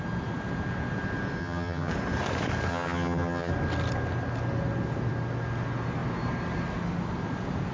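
Steady low rumble of outdoor background noise, like distant traffic, with one brief sharp knock about two and a half seconds in.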